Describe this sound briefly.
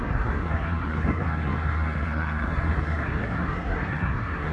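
Steady road noise from inside a moving car: a low engine hum under tyre rumble.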